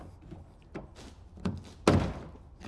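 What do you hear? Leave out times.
Scattered clicks and knocks of a car's exterior door handle and its plastic parts being pried with a screwdriver and pulled free by hand.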